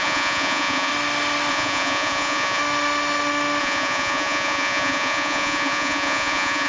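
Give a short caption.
CNC router spindle running at a steady whine, with the hiss of its bit milling wood.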